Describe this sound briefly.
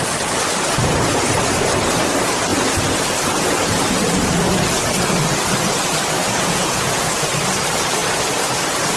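Steady hiss of heavy rain, with rolling thunder rumbling in several times.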